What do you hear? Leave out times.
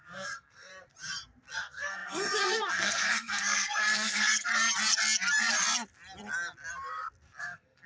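A flock of white domestic geese honking all at once, many calls overlapping, as they crowd for snacks held out to them. Two long loud stretches of calling, with a patchier lull between them.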